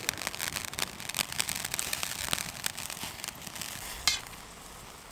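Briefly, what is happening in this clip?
Sausage and mushrooms sizzling and crackling in a pan of water over a campfire, with a utensil stirring.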